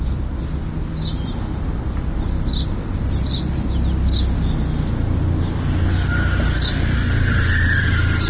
Una grabación tomada con mi dr-05x en un parque pequeño de san luis potosí